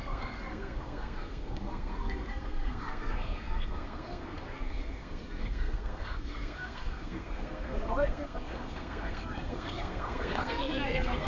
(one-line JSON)
{"title": "Düsseldorf, am Schürberg, Schlittenhang - düsseldorf, am schürberg, schlittenhang", "date": "2009-01-12 16:32:00", "description": "Ein Sonntag im Winter, mittags am prominenten Rodelhang der Region, grösseres Volksaufkommen am zentralen Abfahrtshügel\nsoundmap nrw - topographic field recordings, listen to the people", "latitude": "51.27", "longitude": "6.86", "altitude": "97", "timezone": "Europe/Berlin"}